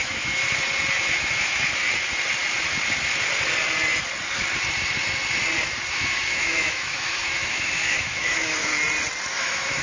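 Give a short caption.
Handheld angle grinder with a cutting disc grinding into a homemade drill bit of 8 mm steel rebar, cutting a notch so the bit clears its sawdust. A steady high whine starts abruptly and dips briefly several times as the disc works the metal.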